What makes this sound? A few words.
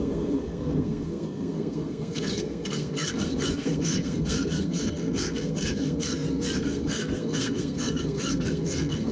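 wire brush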